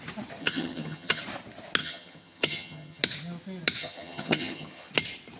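Hammer striking rock in a steady rhythm, about nine sharp blows evenly spaced, roughly one every two-thirds of a second, as rocks are cut by hand.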